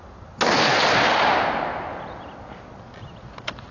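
A single rifle shot from a Tikka UPR in 6.5 Creedmoor about half a second in, its report rolling away over about two seconds. A few sharp clicks follow near the end.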